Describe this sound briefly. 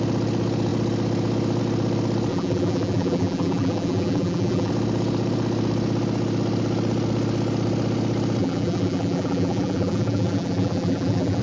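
Small plane's engine and propeller droning steadily in cruise, heard from inside the cabin.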